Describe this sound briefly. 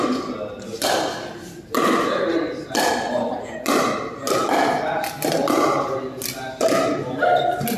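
Pickleball paddles striking a plastic ball, with the ball bouncing on a wooden gym floor: many sharp pocks and taps at irregular intervals, over players' voices and chatter echoing in a large hall.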